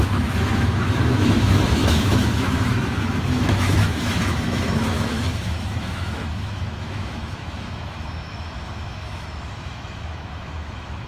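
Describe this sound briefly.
Freight train's coal hopper cars rolling past at close range: a steady rumble of steel wheels on rail with repeated knocks as wheels cross rail joints.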